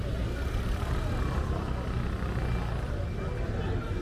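Busy street ambience: many people talking at once, with no single voice standing out, over a steady low rumble.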